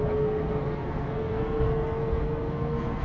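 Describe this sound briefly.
Hakone Tozan Railway electric train running, a steady rumble from inside the carriage with a drawn-out tone that sinks slowly in pitch.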